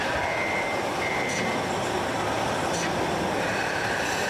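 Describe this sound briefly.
Reversing beeper from an RC scale model vehicle's sound module.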